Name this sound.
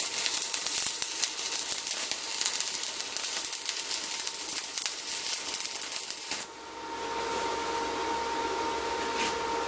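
arc welder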